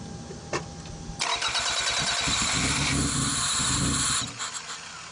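A click, then a car's starter cranking the engine: a fast, even churning that starts suddenly about a second in and runs for about three seconds before stopping.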